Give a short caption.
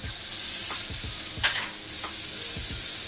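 Vegetables frying in olive oil in a pan on the stove.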